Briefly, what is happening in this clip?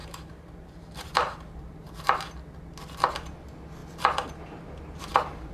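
Kitchen knife chopping on a wooden cutting board, slicing through lemon, garlic and green chili.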